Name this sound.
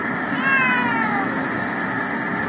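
cat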